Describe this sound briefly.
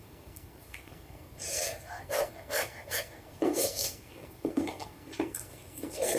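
Two people eating spicy noodles: short sniffs and breaths, mouth sounds and small fork clicks on plates, coming quietly at irregular intervals. The sniffing and breathing go with the chilli heat of the noodles.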